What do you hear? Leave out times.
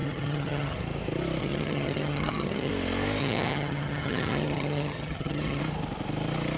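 Honda CRF250X dirt bike's single-cylinder four-stroke engine running under way, its revs rising and falling again and again as the throttle is worked on and off along a twisting trail.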